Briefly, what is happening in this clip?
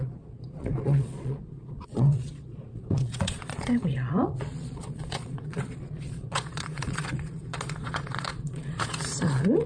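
Cotton fabric being handled, folded and rustled on a wooden table.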